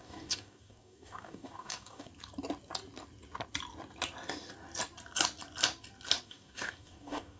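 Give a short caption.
Close-miked chewing and biting as a person eats roast chicken and raw green chillies, with many sharp, irregular crunches.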